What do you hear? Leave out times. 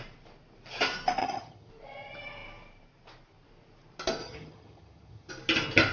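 Metal ladle scraping and clinking against a steel kadhai while stirring thick gravy, in several bouts of knocks and scrapes with short pauses between.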